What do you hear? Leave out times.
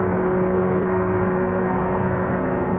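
Steady background noise with a constant low hum, unchanging throughout.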